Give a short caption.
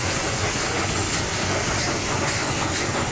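Several steam locomotives rolling slowly past in a line, steam hissing and wheels clacking over the rails with many small knocks.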